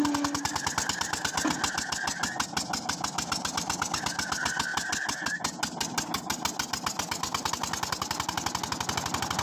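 Small single-cylinder diesel engine driving a tube-well drilling rig, running with a rapid, even chugging beat. The sound cuts off abruptly about a second before the end.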